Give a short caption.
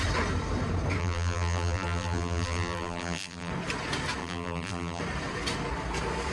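Heavy factory machinery running with a steady low rumble, while flat steel blade blanks clink as they are stacked and pushed along a metal machine bed.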